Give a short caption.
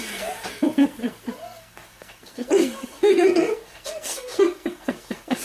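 A woman laughing and giggling in several separate bursts, with short quiet gaps between them.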